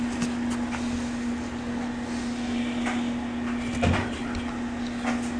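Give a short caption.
A steady low hum from a running household appliance, with scattered light clicks and knocks.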